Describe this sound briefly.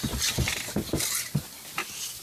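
Footsteps going down stairs, with irregular knocks and bumps.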